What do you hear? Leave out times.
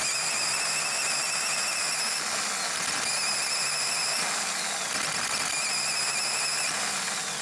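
VW T4 starter motor out of the van, powered from jump leads and spinning with no load.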